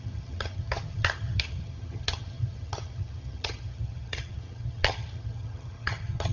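A series of about a dozen sharp clicks, irregularly spaced, over a low rumble that grows louder near the end.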